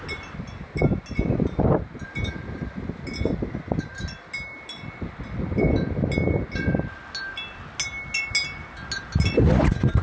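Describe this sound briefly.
Wind chimes ringing in irregular, scattered strikes in gusty wind, with wind rumbling on the microphone in pulses.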